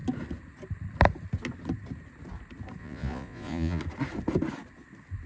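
Hands working at a heater hose quick-connect fitting and its plastic clip on the firewall: scattered clicks, light knocks and rubbing, with one sharper knock about half a second in.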